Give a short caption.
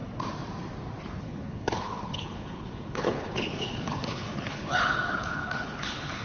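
Tennis rally on an indoor hard court: a serve.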